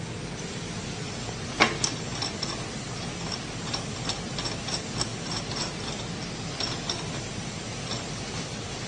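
Metal parts of a hose-crimping machine being handled during a die change. There is one sharp metallic knock about one and a half seconds in, then a run of light, irregular clicks that die away over the next five seconds.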